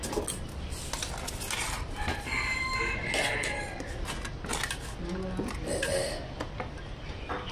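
Small clicks and taps of wire leads and a connector being handled on an amplifier circuit board. A drawn-out bird call of about a second sounds in the background around two and a half seconds in.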